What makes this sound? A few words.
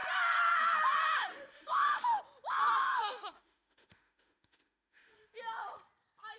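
boy yelling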